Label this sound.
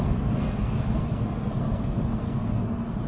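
car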